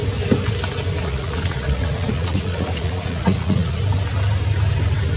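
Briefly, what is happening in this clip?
Volga hydrofoil boat's engine running at speed as the boat rides up on its foils, a steady low drone with a faint held higher tone. A few faint clicks sound over it.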